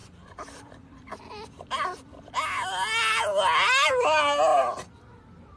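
French bulldog making its squeaky, high-pitched whining noise of excitement. A brief squeak comes about two seconds in, then one long squeal whose pitch wavers up and down for about two and a half seconds.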